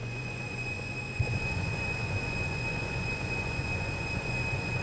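Cessna 172 taxiing, heard through the cockpit audio feed: a steady high-pitched whine with fainter overtones over a low engine hum, with a single sharp click about one and a half seconds in.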